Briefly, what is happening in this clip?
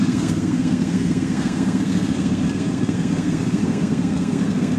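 A small engine running steadily at a constant speed, an even low drone that holds through.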